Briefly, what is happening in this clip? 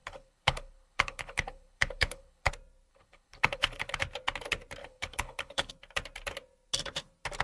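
Fast typing on a computer keyboard: quick runs of key clicks in bursts, broken by short pauses.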